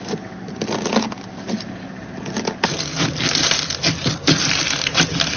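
Crunchy slime crackling as a blade presses through it, then as both hands push down and crush it flat. The crackle thickens and grows louder about two and a half seconds in, and cuts off suddenly near the end.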